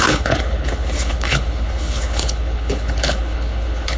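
Clear plastic envelopes in a ring binder rustling and clicking as they are handled: a series of short crinkles and clicks, the loudest right at the start, then a few more scattered through.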